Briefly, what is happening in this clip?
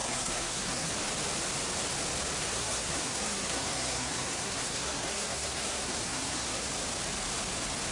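Sutherland Falls, a waterfall, making a loud, steady rush of falling and churning water as it plunges into a rocky pool.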